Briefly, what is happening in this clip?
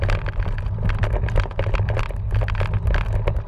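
Steady low rumble with constant irregular rattling and clicking, typical of a camera riding on a cyclocross bike over rough trail.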